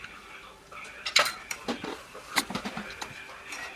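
Metal fork and knife clinking and scraping against a wooden bowl, with two sharp clinks, the louder about one and a half seconds in, and a few dull knocks as the bowl is handled.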